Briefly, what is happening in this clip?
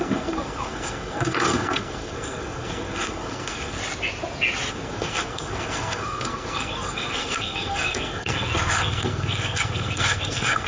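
Small kitchen knife clicking and scraping as a purple mango is peeled.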